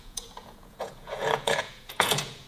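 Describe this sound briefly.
Metal clinks and clatter as a sprung leather motorcycle saddle with chrome coil springs is worked loose and lifted off the frame.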